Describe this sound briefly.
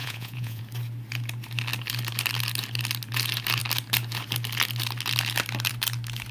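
Thin plastic toy packaging bag crinkling and crumpling in the hands, a dense run of crackles throughout, over a steady low hum.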